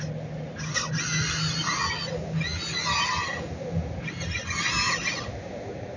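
Electric gear motors of a Huina 1592 RC excavator whining in short bursts, each under a second, as the boom and bucket are worked, with a steadier whine near the end.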